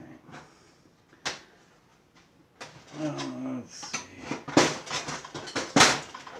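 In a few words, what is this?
server chassis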